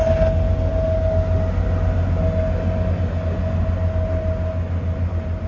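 Friendship water taxi's engine rumbling with a constant hum as the boat passes close, then fading as it pulls away.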